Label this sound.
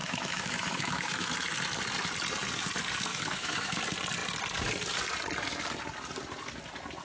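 stream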